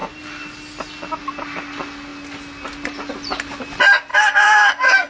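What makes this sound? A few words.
rooster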